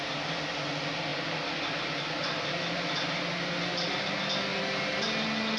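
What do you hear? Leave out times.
ÖBB Taurus (class 1116) electric locomotive, first standing with a steady hum of its cooling fans and traction converter.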